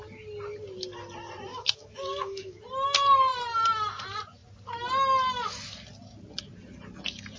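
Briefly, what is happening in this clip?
An animal calling over and over in short rising-and-falling cries, about ten of them, several in close pairs, with faint clicks of wet clay being handled.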